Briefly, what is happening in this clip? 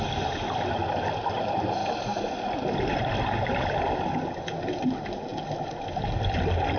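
Water heard through an underwater microphone: a dense, muffled rush with a few short hissing bursts over it.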